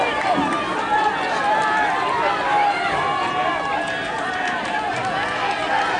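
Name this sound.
starting pistol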